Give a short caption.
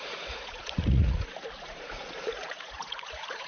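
Small creek trickling over a shallow bed, with a few low bumps on the microphone.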